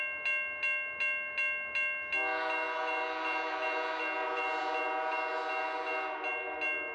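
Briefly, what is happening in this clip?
Freight locomotive air horn sounding four long blasts as the train approaches.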